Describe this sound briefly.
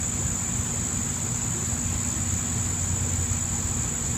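A steady, high-pitched chorus of insects, such as crickets, in a late-summer yard, starting abruptly just after the opening and holding an even, unbroken pitch.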